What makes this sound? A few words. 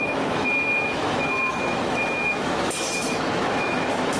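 fire engine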